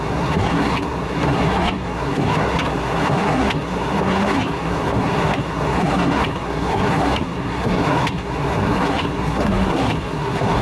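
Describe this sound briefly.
Heavy thunderstorm rain pouring onto a car's roof and windshield, heard from inside the car.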